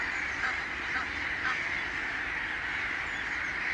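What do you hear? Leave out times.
Egyptian goose goslings peeping: a steady chorus of high calls.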